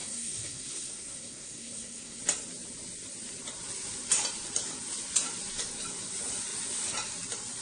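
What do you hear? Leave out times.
Cauliflower florets sizzling in oil and butter in a kadhai, a steel spoon stirring them with sharp clicks and scrapes against the pan at irregular moments.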